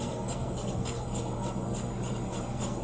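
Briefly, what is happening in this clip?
Steady low electrical hum of room tone.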